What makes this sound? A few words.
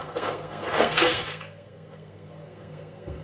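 water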